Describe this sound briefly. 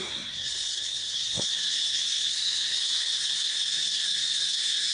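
Steady, high-pitched chorus of insects trilling, holding at an even level.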